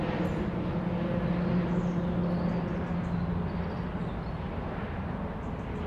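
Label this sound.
engine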